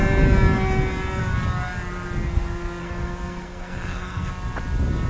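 Radio-controlled model airplane's engine droning in flight, its pitch sliding slightly lower over the first two seconds and then holding steady.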